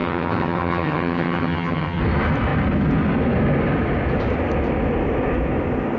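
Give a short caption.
Boeing C-17A Globemaster III's four Pratt & Whitney F117 turbofans at takeoff power during the takeoff roll.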